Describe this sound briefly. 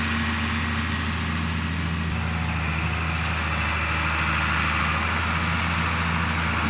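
Old tractor engine running steadily as the tractor works with its front loader, moving firewood rounds.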